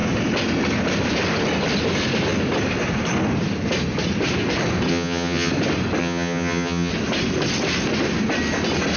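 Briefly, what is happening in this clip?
Empty bulkhead flatcars of a freight train rolling past at close range, their steel wheels clacking steadily over the rail joints and the grade crossing. The sound stays at an even level with no break.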